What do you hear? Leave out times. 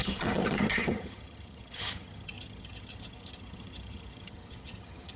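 Small metal parts clinking and rattling by hand while gears and a nut go onto the moped engine's gearbox shafts.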